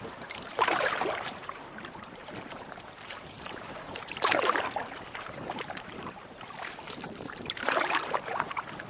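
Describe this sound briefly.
Canoe paddle strokes in choppy water.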